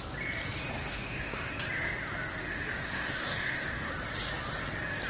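Steady high-pitched drone of forest insects, joined just after the start by a lower insect buzz that runs until near the end, with a few faint ticks.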